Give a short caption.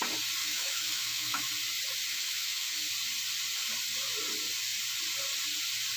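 Papaya chunks and onion sizzling in oil in a nonstick pan, a steady hiss, while a wooden spatula stirs them with scattered scrapes and clicks against the pan.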